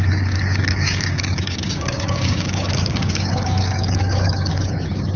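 A steady low hum, like an engine running.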